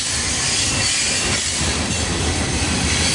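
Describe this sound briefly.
Freight train of covered hopper cars rolling past close by: a steady rumble and hiss of steel wheels on rail, with faint high wheel squeal and occasional clanks.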